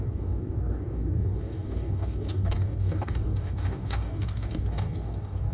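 A Doberman eating from a stainless steel bowl: irregular small crunches, clicks and wet mouth sounds of chewing and of food knocking against the metal, starting about one and a half seconds in, over a low steady hum.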